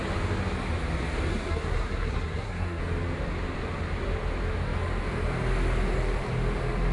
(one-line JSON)
{"title": "Zhongyuan bridge, Jungli City - Traffic Noise", "date": "2013-09-16 14:24:00", "description": "Traffic Noise, Factory noise, Train traveling through, Sony PCM D50+ Soundman OKM II", "latitude": "24.96", "longitude": "121.23", "altitude": "138", "timezone": "Asia/Taipei"}